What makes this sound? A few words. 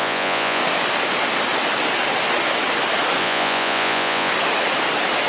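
running water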